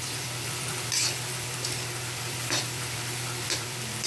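Mashed boiled potatoes sizzling in hot oil in a kadhai (Indian wok) while a spatula stirs them, with a steady hiss. The spatula knocks and scrapes sharply against the pan a few times.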